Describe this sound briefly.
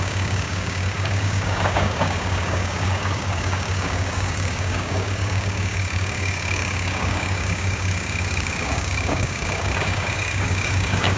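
Komatsu PC350 hydraulic excavator's diesel engine running steadily under working load while it loads rock into a dump truck, with a few short knocks of rock.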